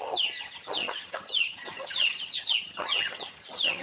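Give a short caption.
A flock of free-range chickens: a steady stream of short, high, falling peeps from young birds.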